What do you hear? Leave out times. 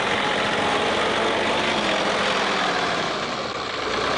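John Deere compact tractor's diesel engine working under load, its pitch rising and falling as the front loader pushes into and lifts a pile of logs.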